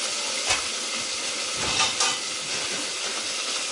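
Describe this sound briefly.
Mutton and onions sizzling in hot oil in an open aluminium pressure cooker during the bhuna (roasting) stage, with a steady frying hiss. A steel ladle stirs the meat, knocking and scraping against the pot a few times.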